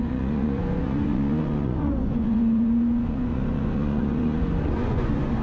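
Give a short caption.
Onboard sound of an LS V8-swapped BMW E30 drifting: the engine revs climb and fall again and again as the throttle is worked through the corners.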